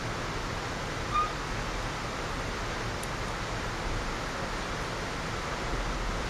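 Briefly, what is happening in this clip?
Steady rumble and hiss inside a moving Amtrak Superliner passenger car.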